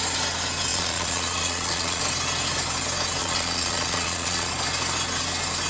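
Truck-mounted borehole drilling rig running steadily as it drills into basement rock: a constant low engine drone under a loud, even noise from the rotating drill string and spraying slurry.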